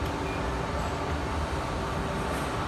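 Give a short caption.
Steady machine hum of an Amada HG1003 ATC press brake running between bends while a part is set against the back gauge.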